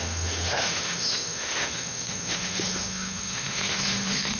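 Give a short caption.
Tropical forest ambience: a steady high-pitched insect drone, with a few sharp crackles of footsteps on dry leaf litter.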